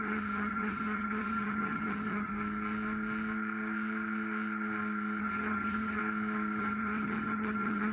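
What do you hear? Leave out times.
Electric motors and propellers of a tricopter drone, heard up close from the aircraft itself. They give a steady, loud whine with a hissing rush of air.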